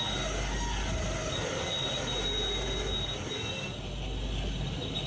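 Large engine lathe facing a big rusty steel plate: the cutting tool scraping across the spinning face, with a steady high-pitched whine over the running machine.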